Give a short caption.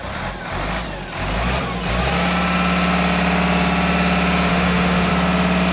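Tamrock Robolt 07 rock bolter running steadily.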